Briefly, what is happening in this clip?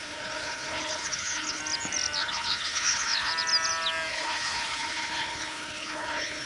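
Distant whine of a small electric RC plane's brushless motor and 5-inch propeller (HK-AP05 3000KV motor, GWS 5030 prop) running steadily overhead. Its pitch sways slightly up and down with throttle through the manoeuvres.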